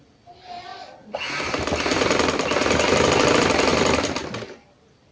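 Sewing machine stitching a run of about three seconds, a fast, even clatter of needle strokes that starts about a second in and stops near the end, sewing a line over earlier stitching on a garment's neck band.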